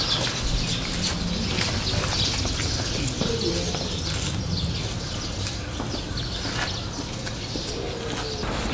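Steady outdoor background noise with faint, scattered bird chirps and a few soft low calls.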